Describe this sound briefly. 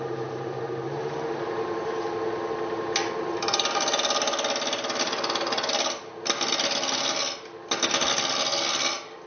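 Wood lathe running with a steady hum while a spindle roughing gouge cuts a spinning apple-wood blank, roughing it down to round.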